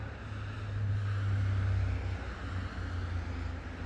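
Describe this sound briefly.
Road vehicle noise.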